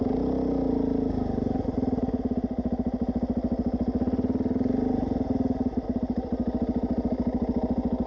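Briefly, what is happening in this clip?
Suzuki DR-Z400S single-cylinder four-stroke engine running under way, picked up by a camera mounted on the bike.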